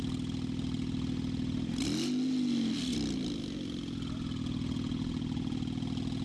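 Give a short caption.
Porsche 911 Turbo S twin-turbocharged flat-six idling steadily through its quad exhausts.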